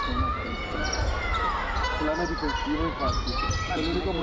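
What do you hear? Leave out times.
Basketball game sound: the ball bouncing as it is dribbled on the hardwood court, under many overlapping shouting voices of players and crowd in the sports hall.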